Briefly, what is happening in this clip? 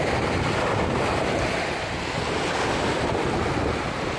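Wind buffeting a handheld phone's microphone over small waves washing onto a sandy beach, a steady rush that swells and eases.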